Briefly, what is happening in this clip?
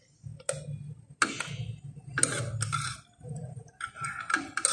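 Thick ground-corn paste glopping and splashing out of a glass blender jar into a pot of simmering chicken stock, with irregular sharp clicks and knocks of the glass jar against the metal pot.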